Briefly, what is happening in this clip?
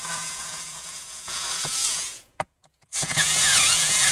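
Small electric screwdriver running as it backs screws out of a laptop's plastic back cover: two spells of motor whine.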